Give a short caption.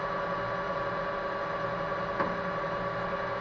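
Metal lathe running with a steady multi-tone whine from its spindle and gearing while it takes a light facing cut across a saw-cut bar end.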